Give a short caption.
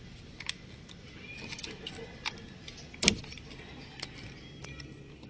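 Light plastic clicks and rattles from a truck's power window switch panel and its wiring connector being handled.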